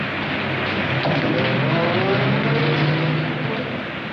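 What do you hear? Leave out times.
A 1940s car's engine running as the car drives through a gate.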